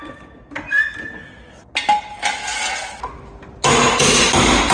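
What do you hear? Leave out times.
Trolley jack being pumped.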